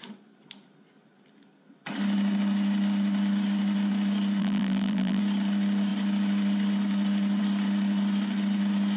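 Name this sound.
metal lathe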